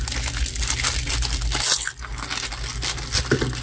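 A small plastic bag crinkling and rustling as it is opened and handled, busiest for about the first two seconds, then quieter with a few light clicks.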